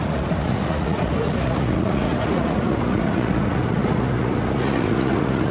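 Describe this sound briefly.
Diesel engine of the Botchan Ressha replica steam locomotive running close by, a steady low drone.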